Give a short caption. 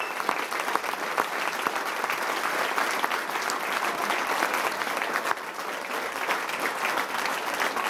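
Large audience applauding, a steady crowd of clapping hands that holds at an even level throughout.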